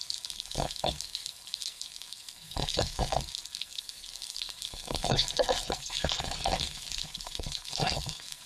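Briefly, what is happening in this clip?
Underwater sound picked up by a diver's camera.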